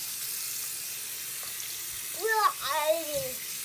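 Tap water running steadily from a bathroom faucet into the sink while hands are rinsed under the stream. A voice cuts in briefly in the second half.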